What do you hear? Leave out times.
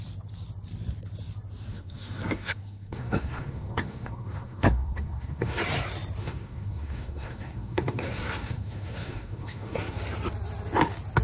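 A kitchen knife cutting raw pork into chunks on an enamel plate: irregular knocks and scrapes of the blade against the plate.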